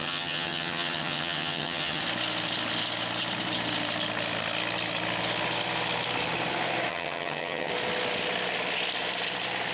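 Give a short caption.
1952 Case VAC tractor's four-cylinder engine running steadily under load as it pulls a spring-tooth digger through loose dirt.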